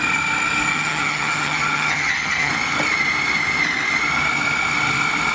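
Kenwood food processor motor running steadily with a whine, blending a very full bowl of oats, bananas and peanut butter. The pitch dips briefly about two seconds in and steps up right at the end as the load changes.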